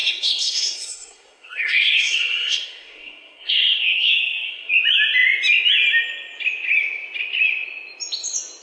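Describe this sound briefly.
Songbirds singing: rapid, varied high-pitched phrases and trills, one after another.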